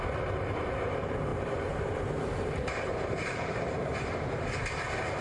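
Continuous dense thudding and knocking of many feet on a hollow wooden stage as a group of children dance and stamp.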